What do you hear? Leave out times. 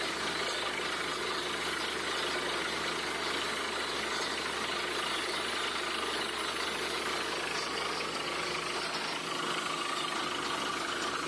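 Borewell drilling rig running steadily and loud, its engine and drilling machinery going without a break while water and slurry blow up out of the bore and splash down. Water has been struck at about 90 feet.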